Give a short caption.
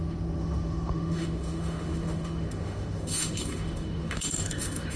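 Small metal parts clicking and clinking as they are handled.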